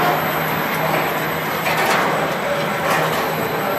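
Core-filling snack production line machinery running: a steady mechanical din with a low hum, from chain-and-sprocket drives and mesh conveyor belts turning.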